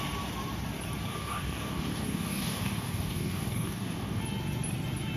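Steady road-traffic noise from cars and trucks passing on a highway, a low rumble of engines and tyres. It cuts off suddenly just before the end.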